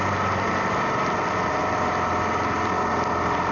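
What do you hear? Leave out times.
Motorcycle engine running steadily.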